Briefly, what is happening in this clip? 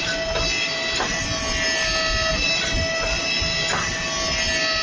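Homemade hydraulic forging press running with a steady pump whine as its ram squeezes a hot steel billet flat.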